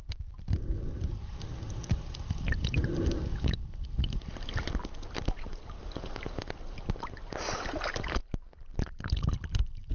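Water gurgling and sloshing around a camera held by a swimmer, moving underwater and through the surface: a steady low rumble with scattered clicks and knocks, a few brief dropouts, and a short splashing hiss about seven and a half seconds in.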